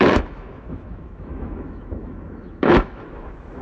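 Two loud explosions, one right at the start and a second nearly three seconds later, each followed by a rolling rumble.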